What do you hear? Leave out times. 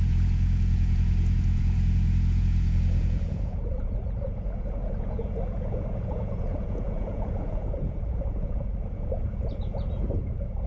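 A narrowboat's inboard engine running steadily at cruising speed, a low even rumble.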